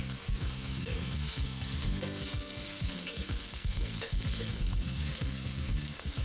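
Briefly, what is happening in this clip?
Spinach sautéing in melted butter in a hot pan: a steady sizzle.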